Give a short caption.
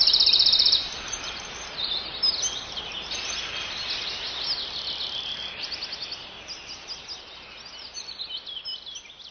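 A chorus of songbirds singing.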